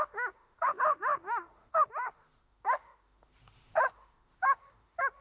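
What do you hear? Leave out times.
German Shepherd barking in sharp, repeated barks, some in quick runs of two or three, while held back on a leash and facing the helper in protection training.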